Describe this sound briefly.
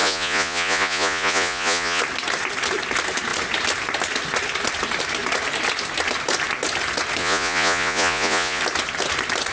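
Audience applauding: dense, continuous clapping of many hands at a steady level.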